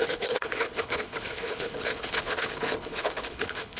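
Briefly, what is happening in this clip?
Utility knife blade cutting through the thin wood veneer of a hollow core door around the edge of a hole, making an irregular run of small scratching clicks.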